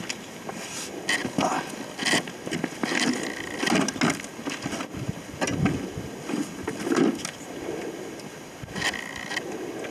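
Absima Sherpa RC rock crawler clambering over loose stones and gravel: scattered clicks and knocks of rock under its tyres and chassis, the loudest sharp knock about six and a half seconds in.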